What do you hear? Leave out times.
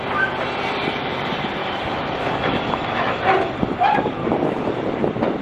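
Loud, steady running of a heavy diesel rig, the 600-horsepower truck engine together with the trailer's hydraulic-power generator, with a few sharp clicks over it.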